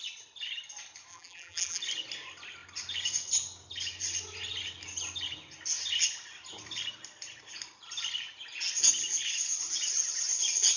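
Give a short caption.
Pet budgerigars chattering.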